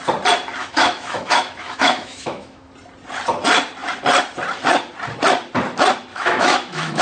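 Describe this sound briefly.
Hand saw cutting through beef bone in a hanging steer's back leg.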